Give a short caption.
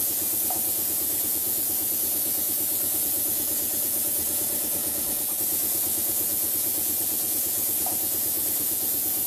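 Steady machine hum under a strong hiss, from the wall painting machine's hose-fed spray gun and its drive at work.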